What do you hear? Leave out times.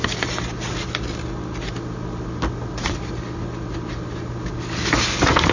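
Old paper documents over a century old rustling and crinkling as hands pick them up, turn them over and sort through the pile: irregular crisp crackles with short quiet gaps between.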